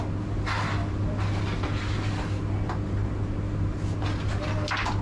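Sharp clacks of a carrom striker and carrom men on a carrom board: one at the start, a softer one just under a second in, and the loudest about five seconds in.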